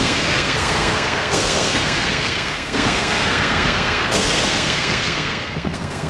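A sudden thunderclap over steady heavy rain, with a second clap of thunder about three seconds in.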